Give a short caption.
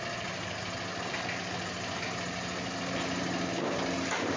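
Small model-boat steam engine, fed from a homemade boiler, running steadily, its low pitch shifting now and then.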